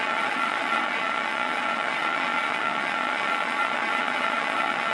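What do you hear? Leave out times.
Barber-Colman 16-16 gear hobber running under power through its cycle: a steady mechanical whine with one prominent high tone over several lower ones, unchanging throughout.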